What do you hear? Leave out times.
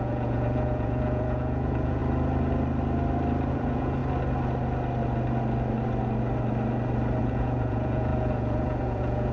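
ATV engine running steadily while driving along a gravel trail, with a whine that wavers slightly in pitch over the drone.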